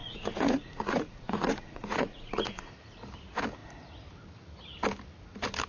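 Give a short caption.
A hand tool scraping and chipping rotted wood out of an old pine log in a run of short, sharp strokes at an uneven pace.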